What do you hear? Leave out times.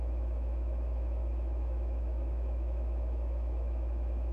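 Steady low hum with a faint hiss of background noise; no other sound stands out.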